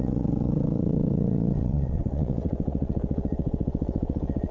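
Dual-sport motorcycle engine running. About two seconds in the revs drop, and it settles into an even, pulsing low-speed run.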